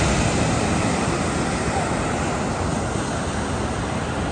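Steady rushing noise of ocean surf, with wind buffeting the microphone.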